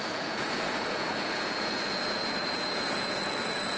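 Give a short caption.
Model jet turbines (four JetsMunt M166) on a large RC airliner running on the ground.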